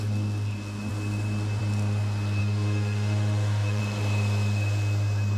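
Ryobi 80V HP brushless electric lawn tractor mowing tall, thick grass: the spinning deck blades and motors give a loud, steady low hum with a thin high whine over it.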